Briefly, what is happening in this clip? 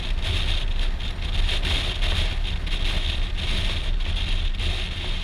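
Suzuki V-Strom 650 XT's V-twin engine pulling away from slow traffic, its pitch rising.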